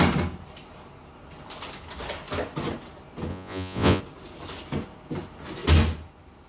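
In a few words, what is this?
kitchen clatter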